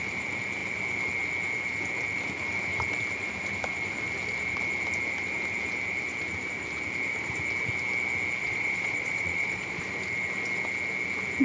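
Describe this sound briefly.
Steady night chorus of calling insects and frogs, heard as one continuous high-pitched trill.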